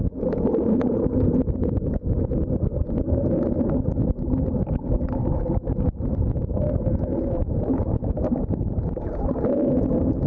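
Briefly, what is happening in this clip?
Muffled underwater noise: a steady low rumble of water moving around the submerged camera, with faint scattered clicks throughout.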